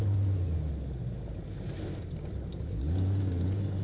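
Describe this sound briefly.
Off-road buggy engine driving under load over a rough hill track, a loud steady low drone.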